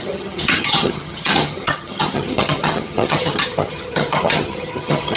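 Heavy cleaver chopping beef on a round wooden log chopping block: sharp chops, about two a second in an uneven rhythm.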